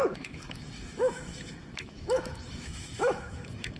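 A dog barking, short single barks about one a second, with a few sharp clicks in between.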